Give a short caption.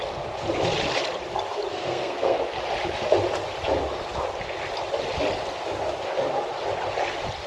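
Wind buffeting the microphone over water sloshing around a boat, an uneven rumbling noise with irregular low thumps.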